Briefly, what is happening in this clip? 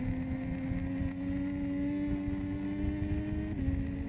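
Triumph Street Triple's 675 cc three-cylinder engine at racing speed, heard from a camera mounted on the bike.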